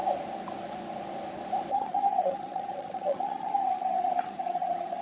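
Yaesu FTdx1200 HF transceiver receiving on the 80 m CW band as its tuning dial is turned: Morse carrier tones slide up and down in pitch over steady band hiss, then settle into a steady tone near the end.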